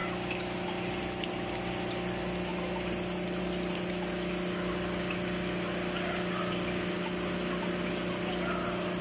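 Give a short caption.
Aquarium pump running: a steady hum with water trickling and pouring in the tank.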